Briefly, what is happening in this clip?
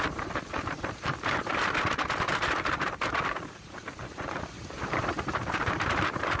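Strong wind buffeting the microphone in uneven gusts over a rough sea, with waves and spray washing against the fishing boat.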